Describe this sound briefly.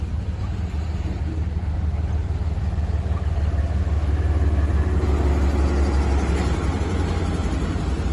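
Freight train rolling past at close range, steel wheels rumbling and clattering on the rails as hopper and tank cars go by.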